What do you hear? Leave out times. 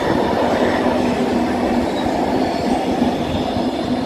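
Electric multiple unit passing on the rails and drawing away, a steady rumble of wheels on track that slowly fades.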